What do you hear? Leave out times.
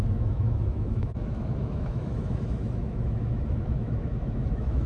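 Road and engine noise heard inside a moving car's cabin: a steady low rumble.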